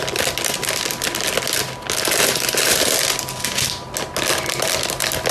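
Thin clear plastic bags of diamond-painting rhinestones crinkling as they are handled and pulled apart, in irregular bursts with two brief lulls.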